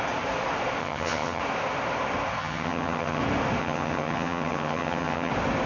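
Steady hum and hiss of a subway car standing at a station with its doors open, its onboard equipment running while it waits to depart. A faint click about a second in.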